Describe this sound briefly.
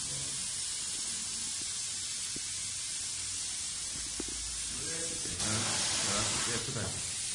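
Spray foam insulation gun hissing steadily as it sprays foam. The hiss is loud and high, and its strength shifts a few times as the trigger and the spray change.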